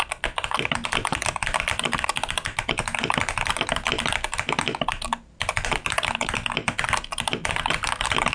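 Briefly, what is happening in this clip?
Typing on a Thunderobot K104 full-size mechanical keyboard modded with lower case foam, a tape mod and tuned stabilizers, its switches unlubed: a fast, steady run of keystrokes, broken by a few short pauses. It sounds really nice.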